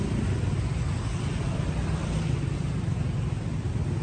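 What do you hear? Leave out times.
Steady low rumble of a vehicle engine running, with no clear knocks or breaks.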